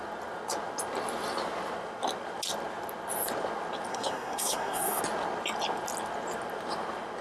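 Close-miked mouth sounds of eating noodles: wet chewing with many small clicks, and a few short slurps as strands are drawn in.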